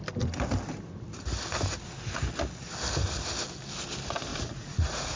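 Plastic water bottles and packaged food being packed into an insulated cooler bag, with irregular soft knocks and rustling.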